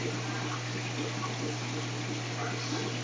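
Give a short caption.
Steady low hum of aquarium equipment with continuous bubbling and trickling from an air-stone bubble column in the tank.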